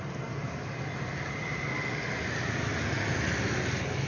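Motorbike engine idling steadily on a rain-wet street, with the hiss of passing traffic, growing a little louder over the second half.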